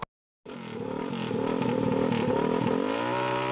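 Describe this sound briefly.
A small motorcycle engine running hard at high revs, loud and steady.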